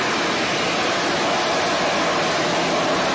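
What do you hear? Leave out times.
AV-8B Harrier's Rolls-Royce Pegasus vectored-thrust turbofan running at hover power as the jet holds a hover and descends for a vertical landing. It makes a loud, steady rushing noise that does not change.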